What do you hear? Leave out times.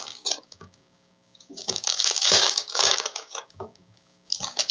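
Foil basketball-card packs being torn open one after another.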